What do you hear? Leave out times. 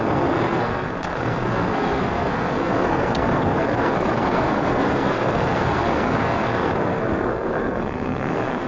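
Wind noise from the airflow over a paraglider's harness-mounted camera microphone in flight: a steady, loud rush that swells and eases slowly.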